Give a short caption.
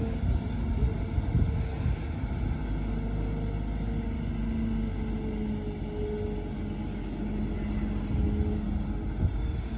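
Kobelco SK200 excavator's diesel engine running steadily while the boom and bucket dig and lift wet mud, its note swelling and easing as the hydraulics take load.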